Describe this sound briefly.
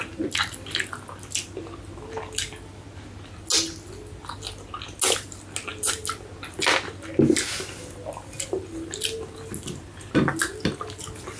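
Close-miked eating sounds: chewing and wet mouth noises from someone eating egusi soup with potato fufu by hand, with frequent short sharp smacks and clicks.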